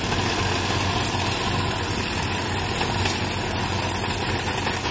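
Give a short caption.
Diesel engines of construction machinery running steadily.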